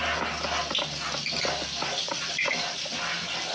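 Lovebirds pecking and nibbling at a corn cob in a wire cage: irregular small clicks and taps.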